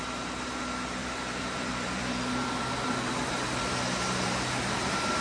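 Steady mechanical hum and noise of a parking garage, with a low drone and a faint thin high tone running through it, growing slightly louder.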